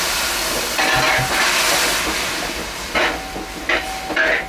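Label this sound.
cooking pot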